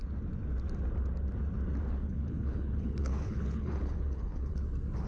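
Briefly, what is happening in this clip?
Wind buffeting the microphone of a handlebar-mounted camera on a gravel bike moving at about 20 mph, a steady low rumble. Under it, the gravel bike's tyres hiss and crackle over a wet, gritty gravel path.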